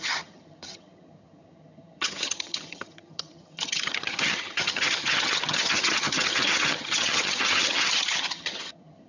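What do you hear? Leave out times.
Packaging crinkling and rustling as it is handled, in two long stretches with a few short rustles and clicks between.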